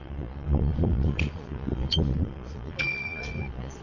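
Busy pedestrian street: murmur of passers-by talking, with a few sharp clicks, and a single short metallic ding about three seconds in that rings for under a second.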